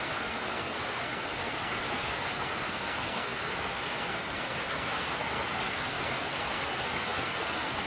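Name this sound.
rain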